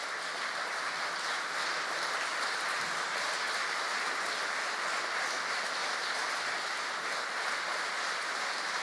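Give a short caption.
Audience applauding.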